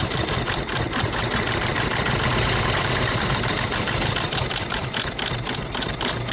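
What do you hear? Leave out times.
Outsole stitching machine running with a rapid, rhythmic clatter of stitches over a steady motor hum as it lockstitches a leather sole to a boot's welt, its blade cutting a closed channel at the same time.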